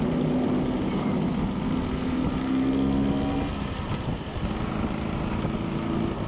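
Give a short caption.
Vintage Vespa scooter's single-cylinder two-stroke engine running under way. Its note climbs slightly.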